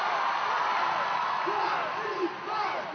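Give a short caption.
A cheer squad shouting a rhythmic chant in unison, some of it through megaphones, over crowd noise.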